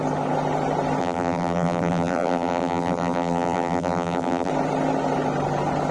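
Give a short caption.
JCB 3DX backhoe loader's diesel engine idling close by, a steady drone that holds the same speed throughout.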